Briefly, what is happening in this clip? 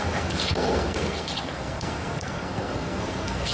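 A football kicked on a hard floor.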